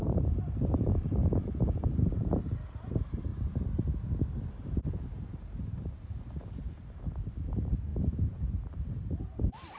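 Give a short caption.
Loud rumbling with irregular thumps and crackles from wind and handling on a phone's microphone held close to a padded jacket.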